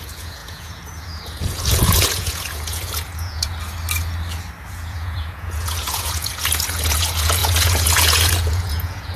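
Water poured from a jug into a plastic tub onto a compressed coconut coir brick, splashing and trickling: a short pour ending about one and a half seconds in, then a longer pour from about five and a half seconds in.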